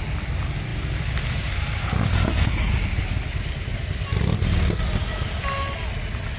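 Motorcycles and trikes riding slowly past one after another, their engines running at low revs. The engines swell louder twice, about two and four and a half seconds in, as bikes pass close.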